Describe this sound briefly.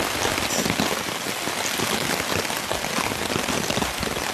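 Heavy rain falling steadily and pattering on a nylon camping tarp overhead, a dense hiss full of individual drop ticks.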